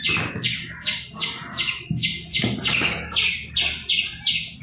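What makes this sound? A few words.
bird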